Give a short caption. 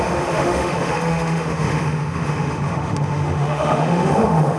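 Drift car's engine revving hard and dropping back again and again as it slides through corners, heard from a camera on its bonnet.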